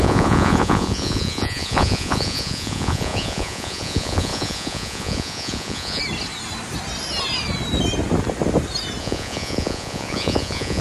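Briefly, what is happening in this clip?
Gulls and ducks calling.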